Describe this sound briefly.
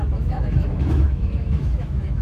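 Steady low rumble of a passenger train carriage running along the track, heard from inside the cabin, with passengers talking in the background.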